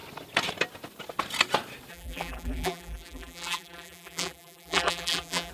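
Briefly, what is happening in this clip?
Scattered knocks, clicks and scuffs of hands-on work in a wire-panel chicken run as a plastic storage tote is shifted and a hand truck is wheeled in and back out.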